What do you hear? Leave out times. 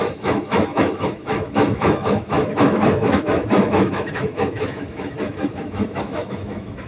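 A 1937 Porter 0-4-0T saddle-tank steam locomotive working under way.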